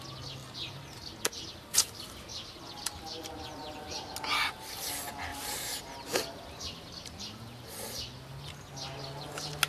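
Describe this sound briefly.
Crunching bites and chewing of unripe green mango slices, with many sharp crackling clicks and a few louder crunches.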